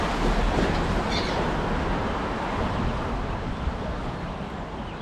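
Steady rushing noise of river water and wind on the microphone, with one short bird chirp about one and a half seconds in.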